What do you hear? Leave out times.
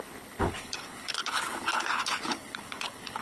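Plastic clicks and rattles from a jump starter's clamp lead being handled, its connector plugged into the pack and the spring clamps turned over in the hands.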